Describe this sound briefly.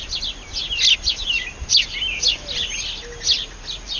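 Small songbirds chirping.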